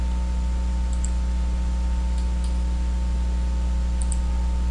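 A few faint computer-mouse clicks, in pairs about a second in, halfway through and near the end, over a steady low electrical hum.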